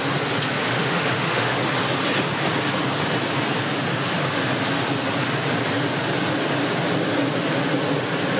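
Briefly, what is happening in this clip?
Freight train of loaded open coal wagons rolling past: a steady, unbroken noise of wagon wheels running on the rails.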